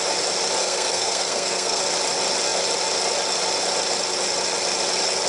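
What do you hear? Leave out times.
Steady whirr and hiss of a film projector's motor and mechanism running, unchanged throughout, as a silent home movie is played back.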